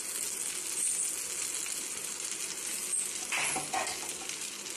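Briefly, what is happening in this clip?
Butter melting and sizzling in a hot kadai: a steady fine crackling fizz.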